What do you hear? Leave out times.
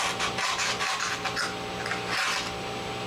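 Irregular scratchy rubs and clicks from a craft knife and hands working a foam-board box. Under them runs a steady low hum.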